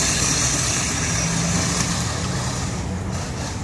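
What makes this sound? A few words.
RC car motor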